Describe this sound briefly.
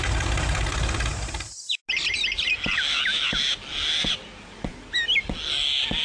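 Small birds chirping and twittering in quick, high calls, coming in repeated bursts with sharp clicks.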